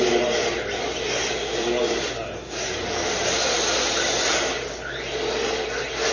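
1/10-scale RC drift cars with hard plastic tyres sliding sideways on smooth concrete, making a rasping hiss that swells and fades as the cars drift through the corners.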